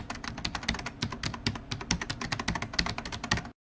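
Rapid, irregular keyboard typing, many keystroke clicks a second, cutting off suddenly near the end.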